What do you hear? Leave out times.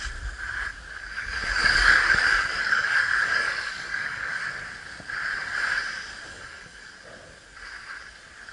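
Skis scraping and hissing over packed snow on a downhill run.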